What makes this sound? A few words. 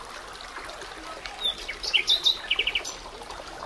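bird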